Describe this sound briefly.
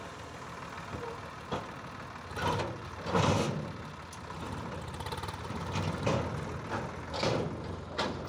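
Sonalika DI-740 tractor engine running at high steady revs while the hydraulic lift tips the loaded trolley.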